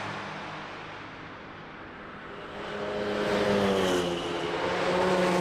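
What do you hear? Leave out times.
Cars passing one after another on a fast racetrack stretch, each engine note rising as it approaches and dropping in pitch as it goes by.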